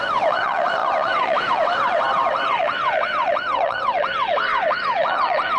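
Fire engine siren in a fast yelp, its pitch sweeping up and down about three times a second, with fainter higher sweeps layered over it.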